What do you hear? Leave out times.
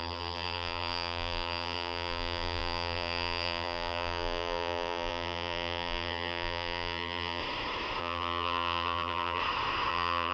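Panavia Tornado IDS's twin RB199 turbofan engines running at taxi power: a steady jet rumble with a high turbine whine.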